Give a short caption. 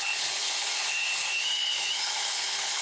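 Electric drill running a bit through a bolt hole in the rusted exhaust manifold flange, reaming out rust.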